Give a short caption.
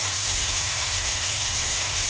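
Chicken breasts frying in a pan, a steady sizzle with a few light ticks.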